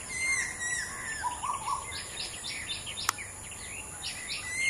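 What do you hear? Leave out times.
Stork-billed kingfisher calling repeatedly, in series of short calls, mixed with other birds' chirps.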